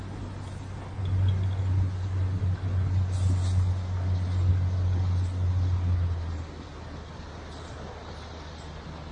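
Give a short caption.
Boat engine running at a steady low drone.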